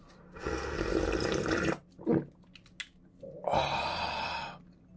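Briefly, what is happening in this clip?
Close-miked eating of cold naengmyeon.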